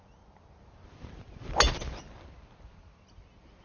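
Golf driver swung at a teed ball: a short whoosh of the downswing, then one sharp crack as the clubhead strikes the ball about two seconds in, fading away over the following second.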